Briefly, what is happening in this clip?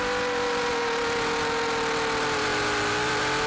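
250-size FPV mini quadcopter's brushless motors and propellers, heard from its own onboard camera.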